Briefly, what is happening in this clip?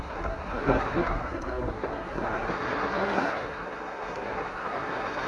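Strong, gusty wind buffeting the microphone, with waves washing on the shore of the reservoir.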